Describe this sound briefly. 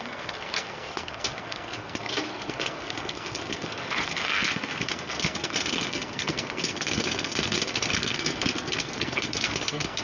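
Fire crackling in a small wood stove: scattered sharp pops and clicks over a steady hiss.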